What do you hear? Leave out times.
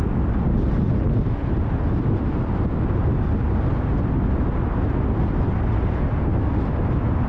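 Steady road noise of a car cruising on an expressway: a constant low tyre rumble with a rush of wind, unchanging throughout.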